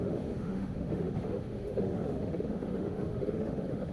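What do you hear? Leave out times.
Bench drill press running a felt polishing bob, with a steel axe head pressed against it to buff the metal: a steady motor hum under the rasp of the steel on the compound-loaded felt.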